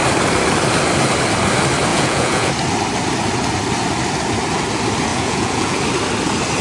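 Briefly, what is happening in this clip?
Rocky mountain creek rushing and splashing over boulders: a steady, loud rush of white water.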